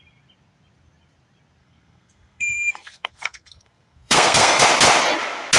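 A shot timer beeps once, followed by the small rustle and clicks of drawing from a concealed leather holster; then an AREX Zero 2S 9mm pistol fires four quick shots and, after a short pause, a fifth, with echo trailing after each.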